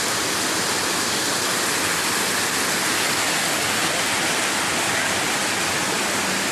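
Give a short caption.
Steady rushing of a shallow, fast-flowing river over stones.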